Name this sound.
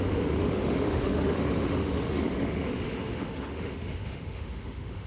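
freight train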